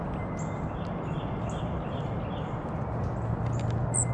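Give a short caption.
Dark-eyed junco at a seed feeder: faint, short, high chip notes and small ticks scattered through, over a steady hiss and low hum.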